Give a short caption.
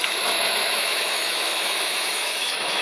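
Electric sliding miter saw running, cutting 18 mm plywood strips to length.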